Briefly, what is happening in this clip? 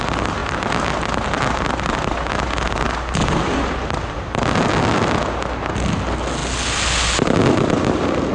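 Fireworks display firing without a break.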